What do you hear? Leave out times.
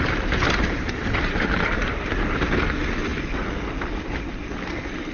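Mountain bike riding fast down a dirt trail: tyres running over dirt and gravel, with the frame and chain rattling and frequent clicks and knocks over bumps.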